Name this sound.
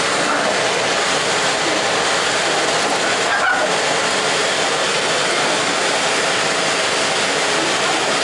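vacuum cleaner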